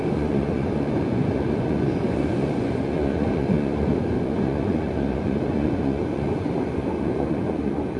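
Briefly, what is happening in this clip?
Stockholm metro C6 train running through an underground station without stopping.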